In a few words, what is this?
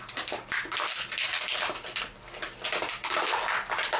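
plastic packaging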